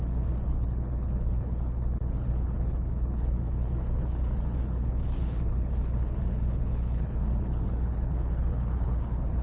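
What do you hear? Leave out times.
Scania R450 truck's inline-six diesel engine running steadily at motorway cruising speed, a constant low drone heard inside the cab along with tyre and road noise.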